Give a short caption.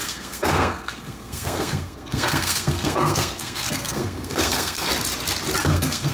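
Goods being packed by hand into a cardboard box: irregular knocks, thuds and rustling of packages against the cardboard.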